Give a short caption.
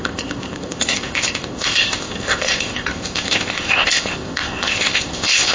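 Small hard plastic parts of a toy water gun's battery pack being handled: scattered clicks, taps and crackles.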